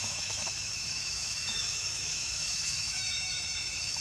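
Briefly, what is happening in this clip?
Outdoor ambience of steady, high-pitched insect chirring over a low rumble.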